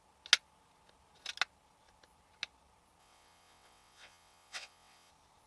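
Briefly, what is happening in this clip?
Scattered light clicks and taps of fingers and nails on a cardboard eyeshadow palette and its pans as it is handled.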